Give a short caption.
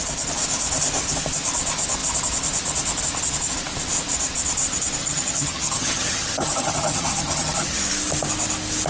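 Pencil scratching on paper in quick, uneven shading strokes.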